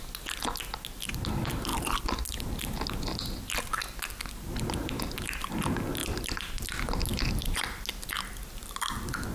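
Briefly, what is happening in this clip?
Tongue clicks and wet mouth sounds made right against a foam-covered handheld recorder microphone: a dense, continuous run of sharp clicks and smacks.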